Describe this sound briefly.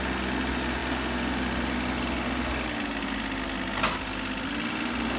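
Kubota KH-027 mini excavator's diesel engine running steadily under load as the machine crawls down a trailer ramp onto gravel.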